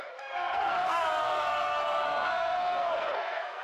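Hacksaw Jim Duggan's drawn-out 'Hooo!' battle cry, shouted into a microphone over the PA. One long call held on a steady pitch for about three seconds, sliding down at the end, with crowd noise underneath.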